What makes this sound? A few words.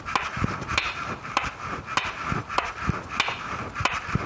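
knocking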